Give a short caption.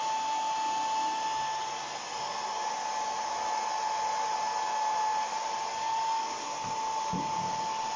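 Handheld electric hair dryer running steadily, a constant whine over rushing air, with a few light knocks now and then.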